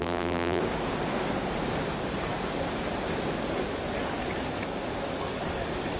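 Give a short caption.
Whitewater rushing and churning around a round raft on a river rapids ride.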